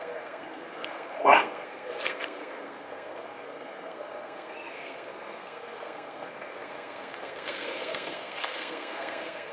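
Forest background with an insect giving a faint high chirp about three times a second, broken about a second in by a single loud animal call that rises in pitch. Near the end there is rustling in dry leaves and palm fronds where green monkeys are moving about.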